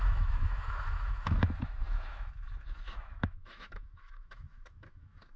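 Skis sliding and scraping over packed snow on a traverse, with wind rumbling on the microphone. The rush eases off about halfway through, leaving a scatter of sharp clicks and knocks.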